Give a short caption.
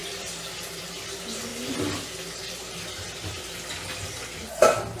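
Kitchen faucet running steadily into a stainless steel sink, an even hiss of falling water.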